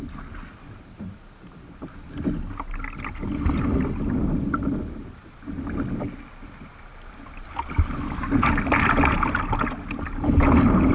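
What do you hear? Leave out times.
Water splashing and rushing around a kayak's hull on a shallow river, with irregular splashes through the clip.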